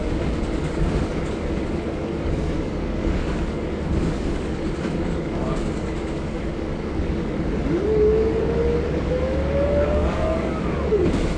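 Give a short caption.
Scania L94UB bus's nine-litre five-cylinder diesel and drivetrain heard from inside the passenger saloon, running with a steady low rumble and some light rattles.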